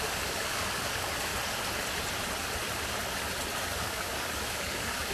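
Water running steadily through a leaky log weir, spilling from a pool almost a meter higher to the one below.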